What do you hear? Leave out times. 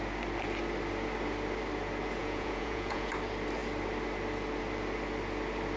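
Steady hum and hiss broken by several short, sharp clicks: the buttons of a Roberts Concerto 2 radio cassette player being pressed as it is switched from CD to SD card mode.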